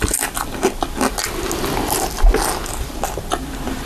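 A person biting and chewing fries, with many small mouth clicks. A single dull thump about two and a half seconds in is the loudest sound.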